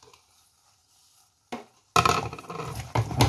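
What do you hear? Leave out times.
Wooden spatula stirring and beating thick potato-and-oat fufu in a non-stick saucepan: rapid, repeated thuds and knocks against the pan in bursts.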